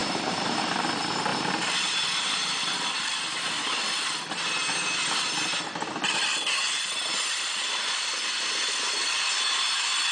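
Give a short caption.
Freight cars of a long CSX train (loaded open hoppers and gondolas) rolling past at close range: a steady rumble and rattle of wheels on rail, with a continuous high-pitched wheel squeal.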